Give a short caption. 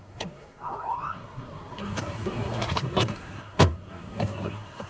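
VCR mechanism loading and playing a videotape: a run of clicks and clunks over a low motor hum.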